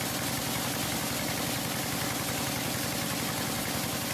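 Engine-driven water pump running steadily with a fast, even pulse, under the hiss of a high-pressure hose jet spraying onto a riverbank. The jet is washing the bank apart to get at the gold.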